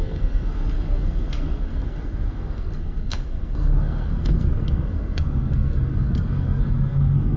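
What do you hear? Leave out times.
Gorilla tape being pulled off the roll and wound around a metal cart frame: scattered crackles and ticks.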